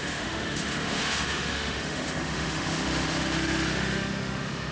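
A motor vehicle's engine running steadily, rising a little in pitch and loudness about three seconds in.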